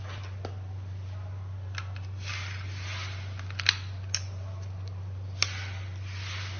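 Sharp plastic clicks and handling rustle as two batteries are pressed into an infrared thermometer's handle and its plastic battery cover is fitted, the loudest click about three and a half seconds in. A steady low hum runs underneath.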